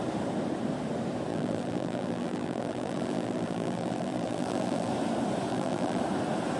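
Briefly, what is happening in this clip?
Heavy surf from a hurricane swell breaking, a steady, even rush of noise without pauses.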